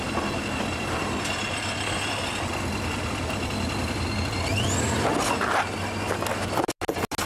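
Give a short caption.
Off-road 4x4's engine running steadily at crawling speed.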